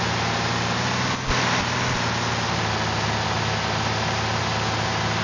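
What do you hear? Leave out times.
Fire engines running steadily at a fire scene, a constant engine drone under heavy tape hiss.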